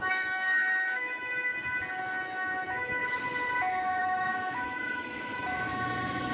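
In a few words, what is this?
siren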